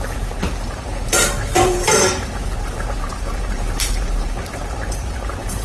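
Pot of rice and red kidney beans simmering on the stove, with a few sharp metal clinks and short ringing knocks of a utensil against the pot, the loudest about one and a half to two and a half seconds in and one more click a little later.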